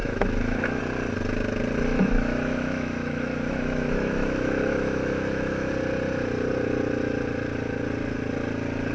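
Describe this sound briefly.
Off-road vehicle engine running steadily as it rides a rough dirt trail.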